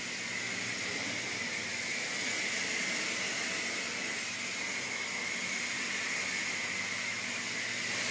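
Steady, unbroken rushing hiss of running machinery with a faint low hum beneath it, staying level and even throughout.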